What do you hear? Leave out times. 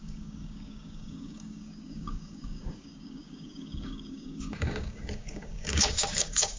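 A steady low hum.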